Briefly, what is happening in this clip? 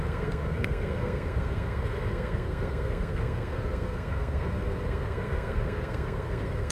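Freight train rolling across a trestle bridge: a steady, even rumble of freight cars on the rails, with three brief sharp clicks along the way.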